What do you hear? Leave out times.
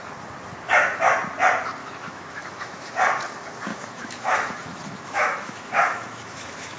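Australian Labradoodle puppies yapping in play.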